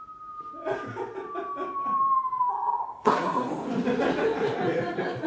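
A person whistles one long tone that slowly falls in pitch, imitating objects dropping through the air. About three seconds in, it cuts to a sudden loud mouth-made crash noise, with laughter.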